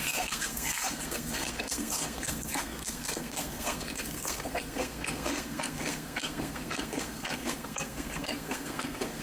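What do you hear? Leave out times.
Crisp crunching as breadcrumb-coated fried king prawns are bitten and chewed, a steady run of small crunches with a few louder bites along the way.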